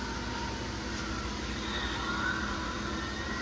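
Steady industrial machine-shop background noise: a low hum with faint whining tones, one rising slightly in pitch over the second half.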